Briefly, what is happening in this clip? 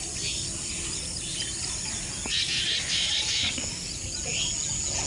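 Rural outdoor ambience.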